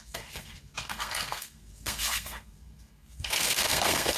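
Paper rustling as cards, envelopes and a sheet of tissue paper are handled: two short rustles, then a longer, louder crinkle of tissue paper near the end.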